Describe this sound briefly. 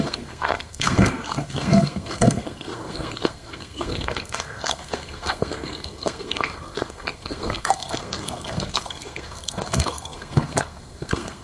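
Close-miked crunching and chewing of crispy deep-fried snacks (bakwan vegetable fritters, fried tofu and risol), with crisp batter crackling as it is picked apart and bitten.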